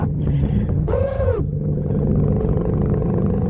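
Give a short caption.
Yamaha R7's parallel-twin engine revving hard and backing off several times as the throttle is opened and closed.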